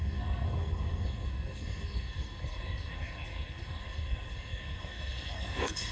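A golf club strikes the ball once, a single sharp crack about five and a half seconds in; the shot was struck slightly fat by the golfer's own reckoning. Before it, birds chirp over a steady low rumble of wind.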